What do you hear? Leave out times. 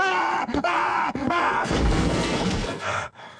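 A man's drawn-out yell of shock.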